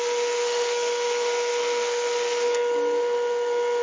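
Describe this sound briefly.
Metal lathe running with a steady whine while a long twist drill bores into a brass crosshead held in a collet.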